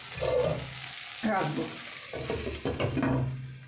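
Diced potatoes, tomato and coconut sizzling in oil in a pan. About three seconds in a glass lid is set on with a click, and the sizzle fades to a faint hiss.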